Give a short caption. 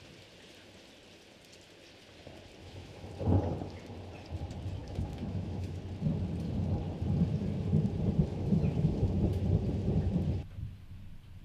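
Steady rain.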